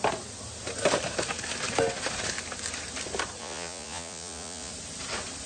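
Clatter of a stainless steel bowl and kitchen utensils being handled: a string of sharp, irregular knocks and clicks over a steady low hum.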